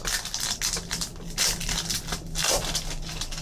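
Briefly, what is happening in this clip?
Foil trading-card pack wrappers crinkling and tearing as packs are ripped open by hand.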